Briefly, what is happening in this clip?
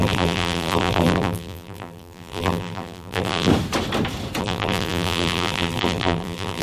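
Hand woodworking on a cedar-strip canoe: a small carving chisel scraping and paring the cedar, with irregular knocks and clatter of thin wooden strips being handled. The sounds come in uneven bursts.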